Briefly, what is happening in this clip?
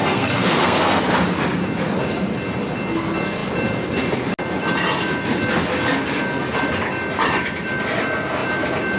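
Freight train cars rolling past at low speed, wheels clacking over rail joints, with a thin steady high squeal running over the rolling noise.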